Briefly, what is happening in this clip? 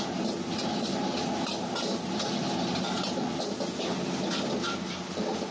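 A metal ladle clanks and scrapes repeatedly against a steel wok as rice is stir-fried. Under it runs the steady loud hum of the gas wok burner and the overhead fan.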